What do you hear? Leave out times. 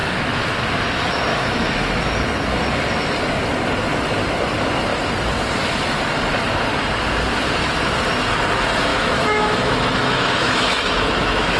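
Steady street traffic noise while a saloon car stuck in packed snow spins its wheels and runs its engine, trying to rock free.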